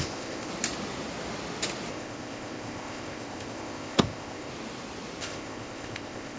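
Steady hiss of rainforest background sound with scattered sharp clicks about once a second, a louder one about halfway through.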